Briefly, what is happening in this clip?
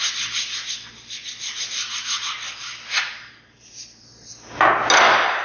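Fine-tooth hand file lightly draw filing a small steel part.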